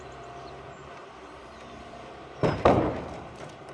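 John Deere excavator's diesel engine running steadily, then about two and a half seconds in a loud crash and crumbling rattle of concrete as the silo wall is struck and cracks apart, dying away over about a second.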